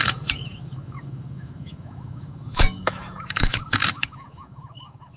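A PCP air rifle firing a single shot, a sharp crack about two and a half seconds in, followed within a second by a few quieter clicks.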